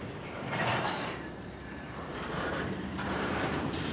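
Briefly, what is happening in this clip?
Union Pacific coal train locomotives rumbling along with wheels clicking over the rails.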